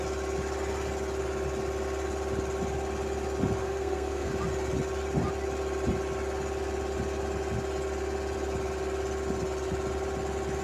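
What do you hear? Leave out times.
A boat's engine running steadily at cruising speed, a constant drone with a strong fixed pitch.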